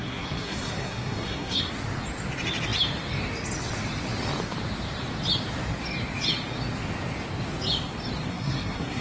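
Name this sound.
bird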